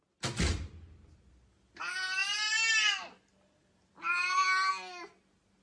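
A thump, then a Shiba Inu giving two drawn-out vocal calls, each about a second long, the first rising and then falling in pitch.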